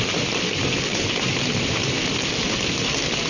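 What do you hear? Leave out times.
Steady rain falling on roofs and wet ground, with people's voices in the background.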